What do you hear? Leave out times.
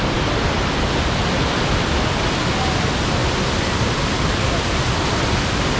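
Steady rush of heavy falling and flowing water from a large waterfall and its stream in full flow.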